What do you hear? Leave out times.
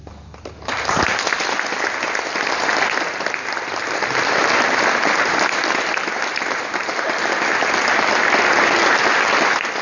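The last low chord of a double bass ensemble fades away.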